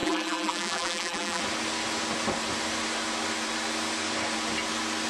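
Steam locomotive letting off steam: a loud, steady hiss, with a faint low hum of two steady tones beneath it.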